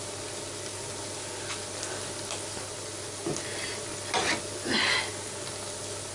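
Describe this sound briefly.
Chicken and onions sizzling steadily in a frying pan. The stock has boiled away and the pan is still hot with the heat just switched off.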